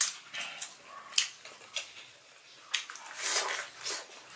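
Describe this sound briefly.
Close-up eating sounds of a man chewing and lip-smacking on grilled meat and rice eaten by hand, in short irregular bursts.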